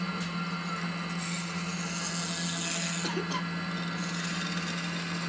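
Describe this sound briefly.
A flat file held against a metal workpiece spinning in a metal lathe, rasping in uneven strokes that swell and fade over the lathe's steady motor hum.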